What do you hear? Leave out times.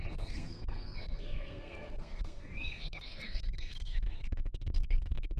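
Many caged contest songbirds singing at once: a dense, continuous mix of high chirps and trills.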